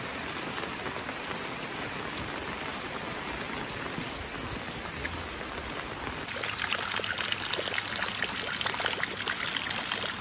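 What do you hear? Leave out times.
Steady rain falling on roofs and wet pavement, a constant hiss with scattered drops.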